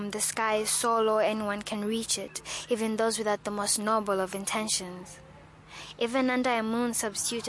Showgrounds, Lusaka, Zambia - Yvonne Sishuwa aka Winter celebrates her ancestry place, her country, and her grandmother…
We were making these recordings while sitting in a beautiful public garden ay Showgrounds; you’ll hear the birds and the sound of a pond in the background.
Yvonne is a student at UNZA and poet member of Bittersweet poetry Zambia.